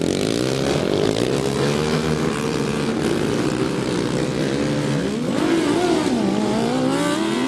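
Several racing ride-on lawnmower engines revving as the mowers race past, their pitch rising and falling, with a sharp dip and climb about six seconds in.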